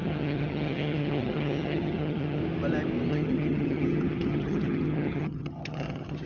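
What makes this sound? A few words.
outboard motor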